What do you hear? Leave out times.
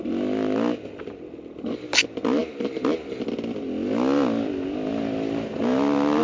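Husqvarna WR300 two-stroke dirt bike engine revving up and down as it is ridden over a rough trail.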